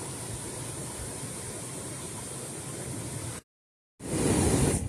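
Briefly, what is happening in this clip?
Water rushing steadily over the concrete spillway of an overflowing irrigation tank.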